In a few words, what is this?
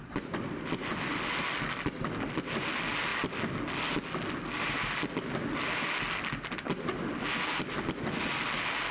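fireworks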